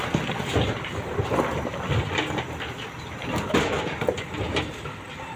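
Large stone blocks knocking and clattering as they tumble out of a tipper truck's raised steel body, dragged out by a backhoe bucket, over steadily running diesel engines. The knocks come thick and irregular, then thin out about four and a half seconds in.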